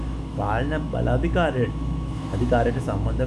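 A man speaking in short phrases, over a steady low hum.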